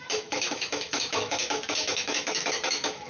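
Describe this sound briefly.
Cake batter of eggs, butter and sugar being beaten by hand in a bowl.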